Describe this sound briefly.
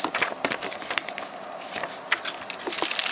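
Paper and thin plastic packaging handled by hand: a folded paper manual, a disc in a paper sleeve, clear plastic bags and a cardboard box rustling and crinkling, with scattered clicks and taps in uneven bursts. A faint steady hum runs underneath.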